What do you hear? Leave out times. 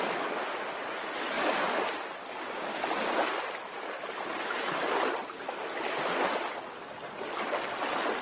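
Small waves breaking on a sandy shore and washing up the beach.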